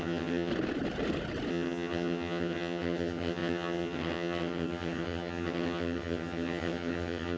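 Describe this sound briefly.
Case TV450 compact track loader's diesel engine working steadily as the machine pushes dirt.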